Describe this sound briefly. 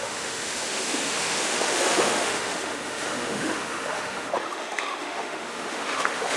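Choppy sea waves washing in.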